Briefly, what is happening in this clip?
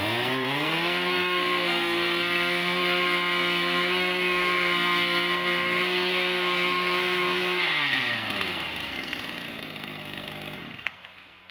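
Small 24cc two-stroke engine of an Echo backpack brush cutter, run on test.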